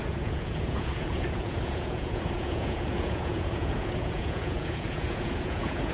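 Steady wash of wind and small sea waves against breakwater rocks, with a faint steady hum underneath.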